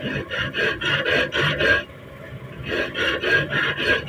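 Hand file rasping back and forth on a small steel gun part held in a bench vise, about four quick strokes a second. The strokes come in two runs with a pause of about a second near the middle.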